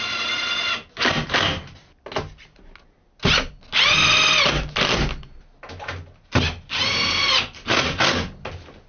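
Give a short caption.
Cordless drill-driver driving screws through a 12mm MDF back panel into an OSB cabinet carcass.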